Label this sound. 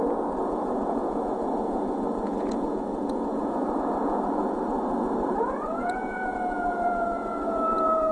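siren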